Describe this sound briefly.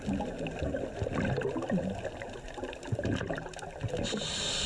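A scuba diver breathing through a regulator, heard underwater.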